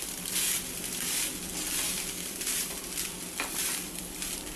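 Wooden spatula stirring and tossing cooked rice in a nonstick pan: soft, faint scraping strokes, one or two a second, over a steady low hum.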